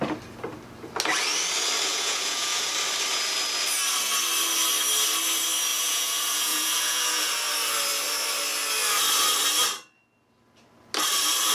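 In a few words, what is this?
circular saw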